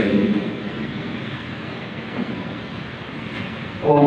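A voice ends a word in the first half second, then a steady hiss of room noise fills a large church during a pause in the Mass.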